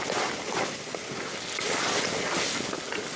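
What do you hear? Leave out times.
Wooden spatula stirring thick tomato masala in a clay pot, with a soft wet churning and several sharp knocks of the spatula against the pot.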